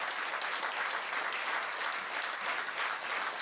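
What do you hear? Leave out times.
Audience applauding, starting all at once and holding steady.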